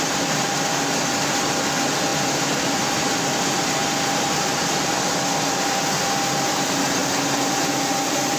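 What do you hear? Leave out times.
Large vertical turret lathe running, its table turning a heavy steel workpiece as the tool cuts. The sound is a steady, loud machine drone with a steady whine over it.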